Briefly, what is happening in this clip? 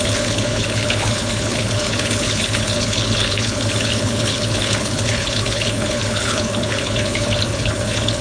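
Curry leaves and green chillies sizzling in hot mustard oil in a frying pan, being fried until crisp, with a steady hum underneath.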